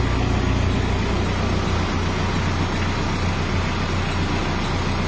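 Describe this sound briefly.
Hyundai Porter II light truck's engine idling steadily.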